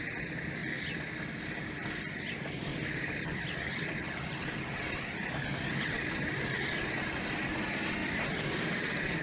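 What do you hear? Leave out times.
An approaching train, its running noise and low engine hum growing steadily louder.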